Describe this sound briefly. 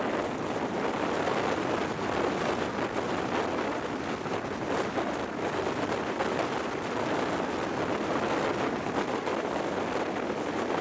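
Steady rush of wind buffeting a microphone held out of the window of an HST passenger train running at speed, blended with the train's running noise.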